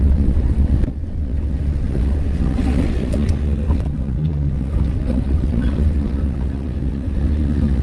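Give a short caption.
Mitsubishi L300 van driving in city traffic, heard from inside the cab: a steady low rumble of engine and road noise with some wind noise.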